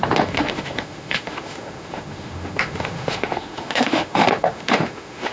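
Rustling with scattered clicks, close to the microphone, including a cluster of sharper clicks about three and a half seconds in.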